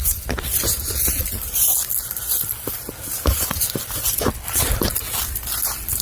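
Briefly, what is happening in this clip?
Footsteps through grass and handling noise from a hand-held phone camera, with a low rumble on the microphone. There are scattered irregular knocks.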